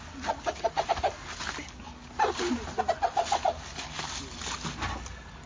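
A chicken held in someone's arms clucking in two quick runs of short calls, one about half a second in and another around two and a half seconds in.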